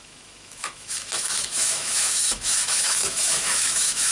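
Cardstock rustling and rubbing as a card insert is handled and slid against the card, with two sharp taps about a second in.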